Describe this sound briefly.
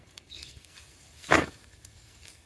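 A plastic carrier bag rustling and crinkling as fish are handled and dropped into it.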